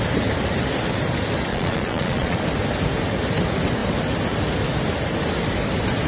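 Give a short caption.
Steady rushing-water noise from heavy rain and muddy floodwater running down a stony channel.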